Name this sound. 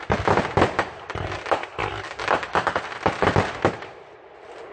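fireworks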